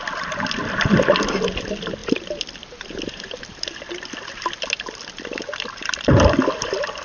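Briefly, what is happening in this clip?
Water sloshing and gurgling heard through an underwater camera.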